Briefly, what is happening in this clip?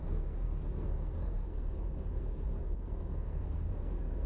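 Steady road noise heard from inside a moving car's cabin: a continuous low rumble of the engine and tyres running on a wet road.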